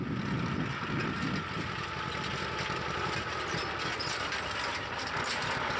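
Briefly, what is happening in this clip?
Vladimirets T-25 tractor's two-cylinder air-cooled diesel running steadily under load while pulling a plough through soil.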